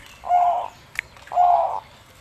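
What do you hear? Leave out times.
Zebra dove (perkutut) cooing.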